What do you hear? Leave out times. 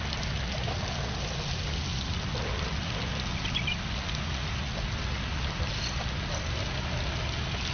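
Steady hiss of water spraying, over a low steady machine hum, typical of a house-washing rig running.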